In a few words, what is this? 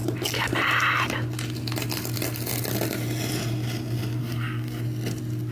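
painter's tape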